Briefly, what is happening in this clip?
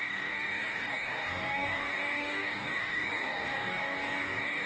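Triumph Daytona 675's three-cylinder engine at speed on track, its note rising and falling several times, with quick step changes as it shifts gear and long falls as the revs drop. Steady wind rush underneath.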